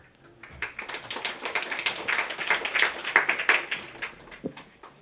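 Small audience clapping: many separate claps that build about a second in and die away after about four seconds.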